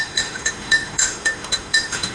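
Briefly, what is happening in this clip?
A drinking glass being stirred, the stirrer clinking against its sides in a quick, irregular run of light, briefly ringing clinks.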